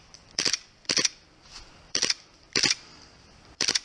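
KWA ATP Auto gas blowback airsoft pistol fired five single shots, unevenly spaced about half a second to a second apart, each a quick double crack.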